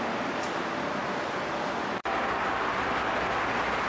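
Steady rushing background noise with no distinct pitch. It drops out for an instant a little past halfway, then carries on.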